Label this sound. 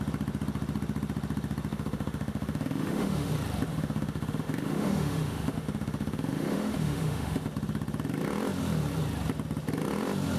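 scooter exhaust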